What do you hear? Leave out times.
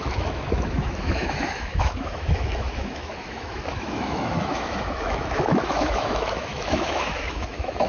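Water sloshing and splashing in small, irregular bursts as toy cars are moved about in it.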